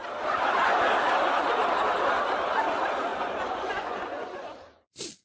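Crowd laughter, swelling in, holding for about five seconds, then fading out, with a short extra burst just after.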